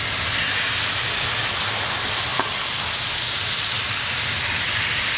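White wine sizzling steadily as it is poured into a hot stainless steel sauté pan of browned chicken and sausages, deglazing the pan and steaming off as it evaporates.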